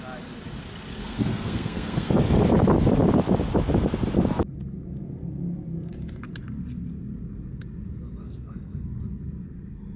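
Wind buffeting the microphone at an open car window, gusting loudest about two and a half to four and a half seconds in and then cutting off suddenly. After that comes the steady low rumble of the moving car heard inside the cabin, with a few faint clicks.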